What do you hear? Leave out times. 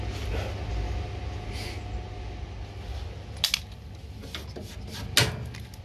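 Scattered clicks and knocks from handling around an open gas boiler over a steady low hum.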